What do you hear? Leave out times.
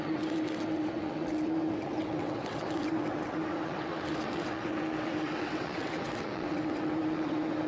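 Jet engines of a Boeing 747-400 running as the airliner rolls along the runway after landing: a steady mix of engine noise and whine with a strong low hum, without letting up.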